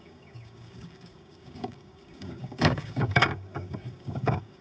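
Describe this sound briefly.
Honey bees buzzing in a steady hum over an open hive, with scattered wooden knocks and scrapes as the hive frames and wooden cover boards are handled.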